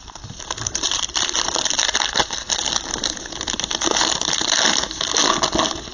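Foil wrapper of a trading card pack crinkling and tearing as it is torn open by hand and the cards pulled out. The crackling runs on throughout and is loudest in a few bursts about four to six seconds in.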